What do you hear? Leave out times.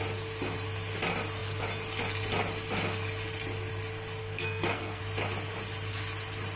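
Bhaji frying in hot oil in a kadhai on medium gas: a steady sizzle with small crackles.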